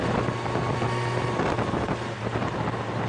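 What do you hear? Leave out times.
Motorcycle at speed, heard from onboard: the engine note rises and falls as it accelerates and shifts, under heavy wind noise on the microphone.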